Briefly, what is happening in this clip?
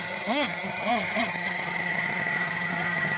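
Small nitro engine of an HPI Savage X 4.6 RC monster truck with an LRP exhaust.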